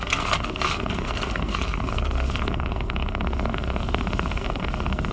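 Car engine idling steadily, heard from inside the cabin as a low rumble with a fast, even pulse. A couple of short rustles come about half a second and half a second in.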